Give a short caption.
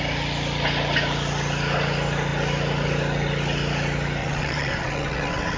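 Pressure washer running steadily, its high-pressure jet hissing as it blasts dirt off concrete.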